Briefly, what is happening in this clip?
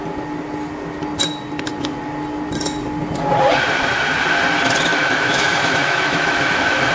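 A few light metallic clicks as a brass rod is set in a metal lathe's four-jaw chuck.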